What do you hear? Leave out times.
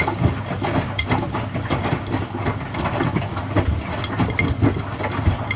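Miele W2241 front-loading washing machine during a 75 °C cotton wash.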